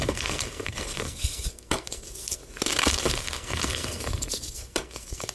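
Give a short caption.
Hands crushing and crumbling blocks of gym chalk in a bowl of chalk powder: irregular crunching and crumbling, with several sharp snaps as pieces break off.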